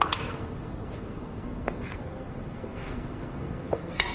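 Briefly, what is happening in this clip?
Kitchen handling sounds.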